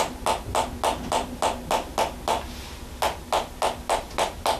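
Tok Sen massage: a wooden hammer tapping on a wooden stick held against the shoulder, a quick even run of sharp taps at about four a second, with a short pause just past halfway.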